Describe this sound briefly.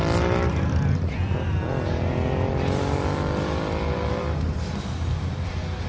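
Group of Harley-Davidson V-twin motorcycles pulling away from a stop, over a steady low rumble.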